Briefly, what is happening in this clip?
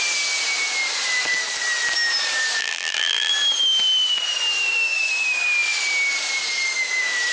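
Spinning pinwheels of a castillo firework tower burning, giving a loud steady hiss with faint crackles.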